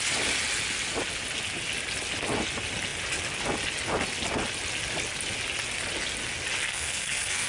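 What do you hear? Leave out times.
Bacon-wrapped food sizzling steadily in a cast-iron skillet on a twig stove.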